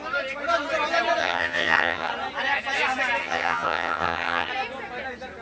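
Overlapping chatter of several people talking and calling out at once, with no single clear voice. There is a brief low thump about three and a half seconds in.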